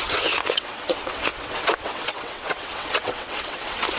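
A person biting and chewing cooked octopus, with irregular sharp smacking clicks of mouth and teeth, several a second.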